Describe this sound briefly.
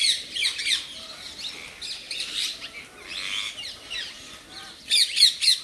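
A flock of birds calling in bouts of fast, harsh, high-pitched chattering that come and go over the whole stretch.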